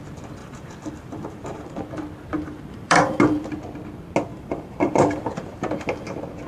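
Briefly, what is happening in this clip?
Irregular clicks, taps and scrapes of hands and a small tool working on a servo and its wire pushrods in a model airplane's wooden servo tray, coming in short clusters.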